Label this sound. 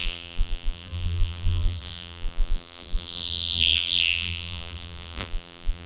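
songbird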